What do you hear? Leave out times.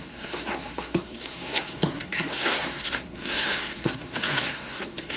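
Wet squelching and squishing of raw ground bison being kneaded by hand with egg, onion and breadcrumbs in a bowl, in irregular bursts.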